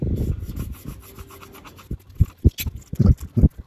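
Cotton swab scrubbing inside the bolt holes of a cast oil pump body to clear out oil: a scuff near the start, then a run of short, quick rubbing strokes in the second half.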